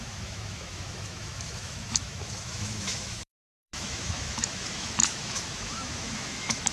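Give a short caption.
Steady outdoor hiss, like rain or running water.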